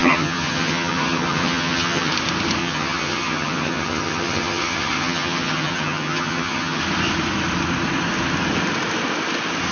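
Steady drone of farm machinery engines under an even hiss: a tracked rice carrier loaded with sacks of grain driving through the field, with rice combine harvesters running in the same field.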